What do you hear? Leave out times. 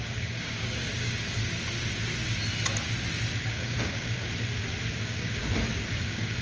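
Steady hissing noise with a low hum underneath.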